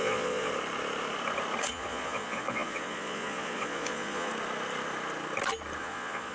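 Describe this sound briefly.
Snowmobile engine running while riding along a snowy trail, its note rising and easing in uneven pulses.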